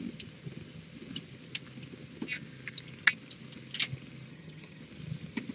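Kittens scuffling and wrestling on a fleece blanket: quiet, irregular small clicks and scratches over a low rustling rumble, with one sharper tick about three seconds in.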